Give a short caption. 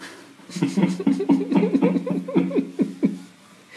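Human laughter.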